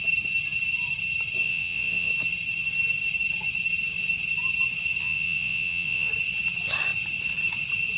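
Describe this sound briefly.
Steady, high-pitched insect drone, one unbroken chorus of crickets or cicadas.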